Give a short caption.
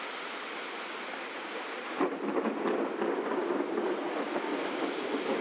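Heavy rain falling steadily on a flooded street.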